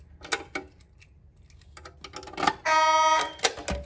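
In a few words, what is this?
fire alarm horn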